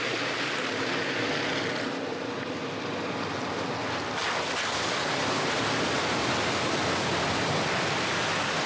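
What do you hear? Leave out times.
Toyota Land Cruiser Prado 120 ploughing through a flooded bog hole: its engine running under steady load beneath a continuous rush of sloshing, spraying water thrown up around the wheels.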